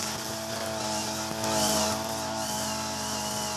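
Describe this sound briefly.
Mitsubishi backpack brush cutter's engine running steadily while its nylon-line trimmer head cuts through grass.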